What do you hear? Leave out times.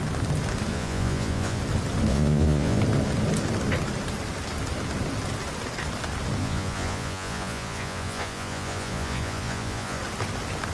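Overhead hanging spray sprinklers giving a steady hiss of water spray and falling droplets.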